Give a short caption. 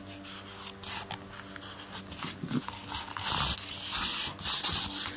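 A sheet of copy paper being folded and creased by hand on a tabletop: on-and-off rustling and crinkling, with scattered sharp ticks as the folds are pressed down. A faint steady hum runs underneath.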